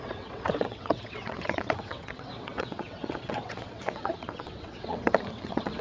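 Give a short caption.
Ducklings dabbling at a plastic poultry waterer: many quick, irregular clicks and taps of their bills in the water tray and against the plastic basin, with some peeping.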